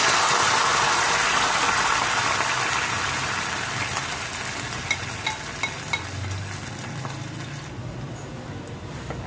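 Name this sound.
sizzling sauce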